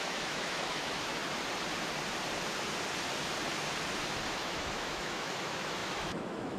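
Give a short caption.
Steady rush of falling water from a waterfall.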